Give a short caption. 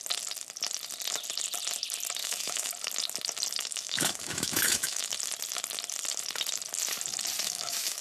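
A small sausage sizzling and crackling in hot oil in a tiny frying pan, with a few light knocks scattered through.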